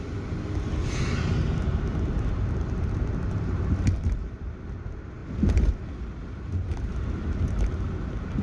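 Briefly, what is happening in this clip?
Car cabin noise while driving: a steady low engine and tyre rumble.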